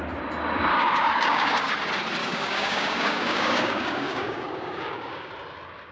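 Jet noise from a formation of Northrop F-5E Tiger II fighter jets flying past. It builds to its loudest about half a second in and holds for a few seconds. Then the pitch drops and the sound fades away towards the end.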